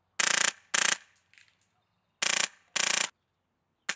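Polarstar HPA-powered Krytac SPR MkII airsoft rifle firing on full auto, set to about 30 rounds a second: four short bursts in two pairs, each a fast rattle of shots. Quick shots start again near the end.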